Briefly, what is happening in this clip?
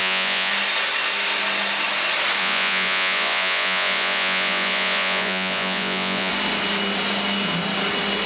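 Tandem band sawmill line with its hydraulic log carriage running: a steady motor hum with a hiss of machinery over it.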